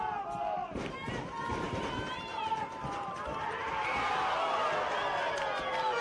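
Commentators laughing and talking over crowd noise from the stands. The noise thickens into a louder, denser wash about three and a half seconds in.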